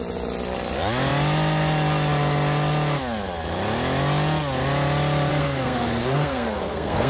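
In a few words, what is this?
chainsaw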